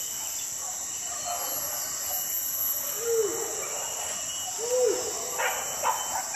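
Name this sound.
dog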